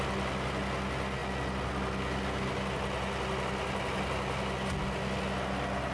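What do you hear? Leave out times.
Atlas Copco QAS 150 generator's diesel engine running steadily.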